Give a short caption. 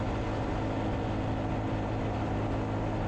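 2023 Honda Monkey's 124 cc air-cooled single-cylinder four-stroke engine running steadily at a cruise, heard from the saddle with wind and road noise.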